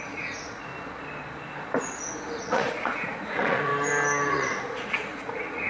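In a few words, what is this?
cow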